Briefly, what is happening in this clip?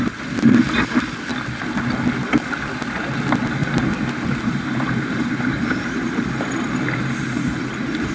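Farr 280 sportsboat under sail, with a steady rush of water and wind along the hull and several sharp knocks and clicks from gear and crew on deck.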